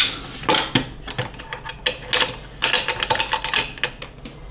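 Light, irregular clicks and taps as the plastic housing and double steel coil spring of a Renault Laguna II accelerator pedal are handled and the spring is pulled out by hand. The sharpest clicks come about half a second and a second in.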